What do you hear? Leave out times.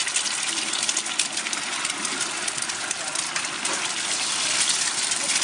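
Eggs frying on a large flat griddle.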